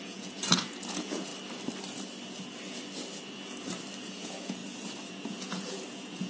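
Boiled potatoes being mashed by hand in a stainless steel bowl: faint soft squishing with light scattered taps against the metal, and a sharper tap about half a second in.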